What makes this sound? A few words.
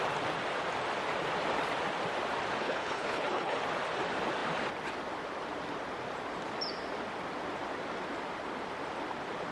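stream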